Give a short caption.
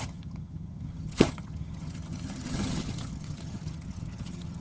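Gloved hands scooping and squeezing soft powdered gym chalk, with soft crumbling and rustling of the powder.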